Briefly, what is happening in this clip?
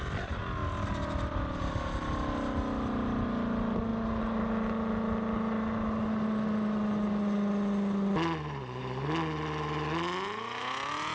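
Ferrari F430's 4.3-litre V8 through its new X-pipe exhaust, driven hard at speed: the engine note rises and falls with several quick drops in pitch at gear changes.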